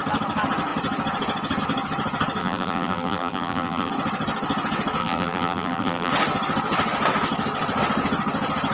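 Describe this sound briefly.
An engine running steadily.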